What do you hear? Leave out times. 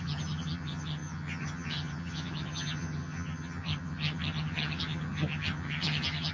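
Small birds chirping and tweeting in short, quick calls, on and off throughout, over a quiet outdoor hush.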